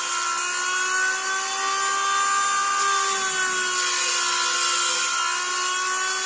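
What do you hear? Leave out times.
Homemade centrifugal high-pressure fan on a brushless motor running at about 23,200 rpm: a steady high whine with a rush of air.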